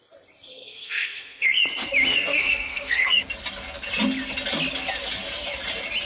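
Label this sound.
bird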